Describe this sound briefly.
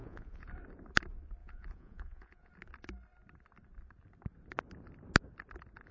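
Mountain bike ridden fast down a rough dirt trail: a steady rush of tyre and wind noise with many sharp clicks and knocks as the bike rattles over bumps.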